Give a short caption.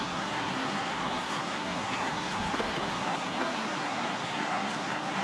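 Steady rushing of a river flowing close by, with a few sharp clicks over it.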